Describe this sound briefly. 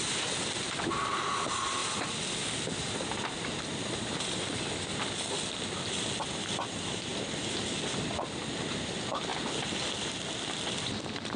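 Chicken and leek yakitori skewers sizzling and crackling on a small tabletop grill, over a steady hiss of rain.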